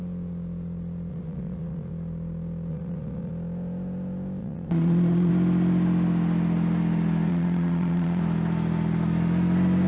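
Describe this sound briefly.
Mitsubishi Pajero II's 3.5-litre V6 engine running at steady, nearly constant revs.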